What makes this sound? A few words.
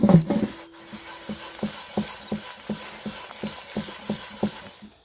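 scrubbing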